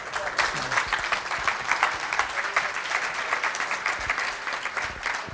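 Audience applause: a crowd clapping steadily, dying down near the end.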